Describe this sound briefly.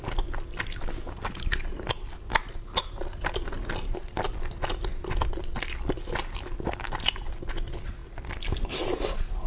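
Close-miked eating of bobo chicken, skewered vegetables and meatballs in chili oil: continuous chewing with crunching and wet mouth clicks and lip smacks.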